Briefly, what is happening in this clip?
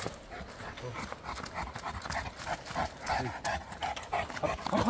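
A large Cane Corso dog panting in a steady rhythm.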